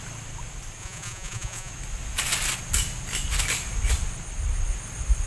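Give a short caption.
Water sloshing and splashing as a person wades through a muddy stream and lifts a fishing net.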